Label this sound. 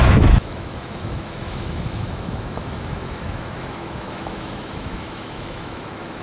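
SUV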